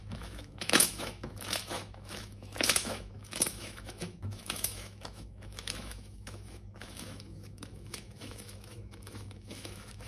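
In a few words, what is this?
slime handling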